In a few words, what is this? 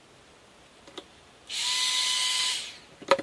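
heat gun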